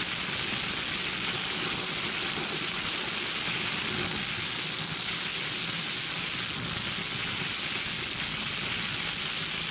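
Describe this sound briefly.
Ultralight aircraft's engine and propeller running steadily in flight, heard from the open cockpit under a heavy rush of wind on the microphone.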